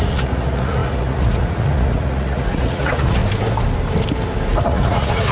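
Jeep Wrangler Rubicon engine running at crawling speed while branches and brush scrape and rattle along the bodywork and the roof rack, with a few sharp knocks.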